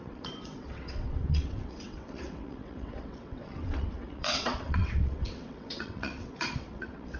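Utensils clinking and scraping against ceramic bowls during a meal: scattered light taps of chopsticks and spoons, with two sharper clinks about four and a half and five seconds in.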